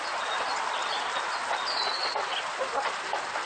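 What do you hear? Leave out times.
Hens clucking faintly and sparsely.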